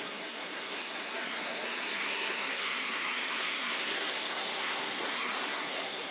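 Steady outdoor background noise: an even hiss that swells slightly in the middle, with no distinct event standing out.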